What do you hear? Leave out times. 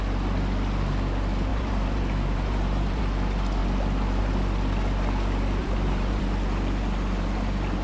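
Small boat's engine running at a steady speed, a constant low hum, with water rushing along the hull.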